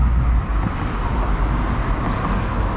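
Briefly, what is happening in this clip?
City street traffic: cars going by with a steady low rumble and road noise.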